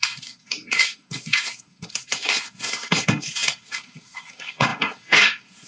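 Plastic wrapping crinkling and rustling as it is pulled off a metal Upper Deck hockey card tin, in short irregular bursts, with two louder rips about four and a half seconds in.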